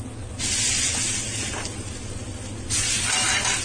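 Hot mustard oil in a frying pan sizzling in two bursts, each about a second long, as steamed semolina balls are set into it one at a time.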